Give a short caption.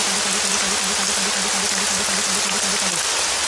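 Recorded rain falling steadily, with scattered drop ticks, used as the masking track of a subliminal affirmation audio.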